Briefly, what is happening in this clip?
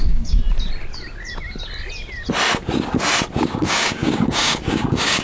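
A bird sings briefly.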